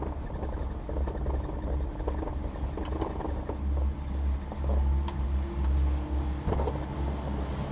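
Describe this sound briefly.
Doppelmayr detachable chairlift carrying its chair over the last tower and into the top station: a steady mechanical hum and whir with a heavy low rumble.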